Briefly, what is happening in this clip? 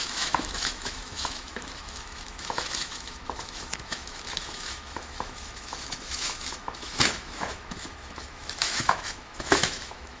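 Clear plastic wrapping crinkling and tearing as it is pulled off a cardboard headset box by hand.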